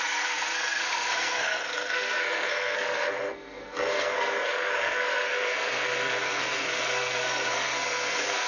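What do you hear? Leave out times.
A 19 mm hook cutter in a hollowing rig cutting the inside of a spinning wooden hollow form on a lathe: a steady, loud hiss of shavings being cut.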